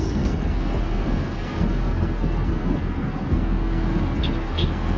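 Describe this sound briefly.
Motorcycle engine heard from a camera on the bike while riding in traffic.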